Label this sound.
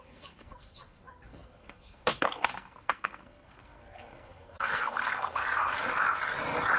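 water tap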